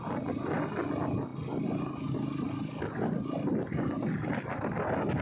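Steady, rough roar of a vehicle travelling over a loose gravel road, with wind buffeting the microphone.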